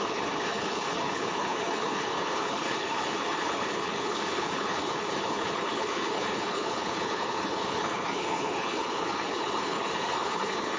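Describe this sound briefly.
Handheld propane torch burning steadily with a continuous roaring hiss, its tone wavering briefly a few times as the flame is moved.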